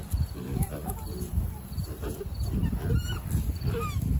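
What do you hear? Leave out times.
Farm animals calling: a quick, irregular run of short low calls.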